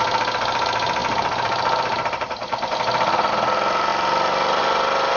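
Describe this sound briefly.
Scratch-built oscillating model steam engine running fast and steady under steam, a rapid, even chuffing over the hiss of its butane gas burner.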